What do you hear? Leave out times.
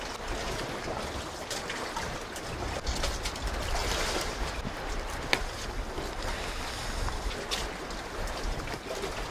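Steady wash of sea surf, with a few light clicks of a fish knife against a plastic cutting board as a fish fillet is sliced.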